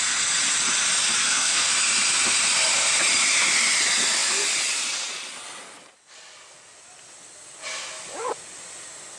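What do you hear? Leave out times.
Ex-Victorian Railways NA class 2ft 6in gauge steam tank locomotive.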